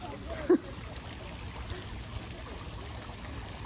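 Shallow water running steadily over a gravel bed in an outdoor channel, a continuous trickling flow. About two-thirds of a second in, one brief loud squeal cuts in.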